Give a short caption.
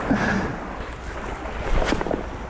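Gentle wash of calm, ankle-deep sea water.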